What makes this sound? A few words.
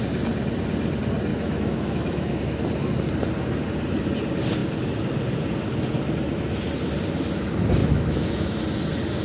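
electric train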